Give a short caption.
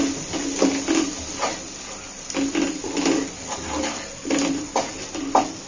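Wooden spatula stirring and scraping a thick tomato curry in a metal wok, with a run of soft knocks and scrapes against the pan.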